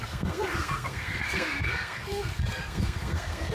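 Young children's voices, short babbling and squealing calls that rise and fall in pitch, with one higher drawn-out squeal near the middle. Several low thumps, likely from footsteps on the metal playground stairs, are mixed in.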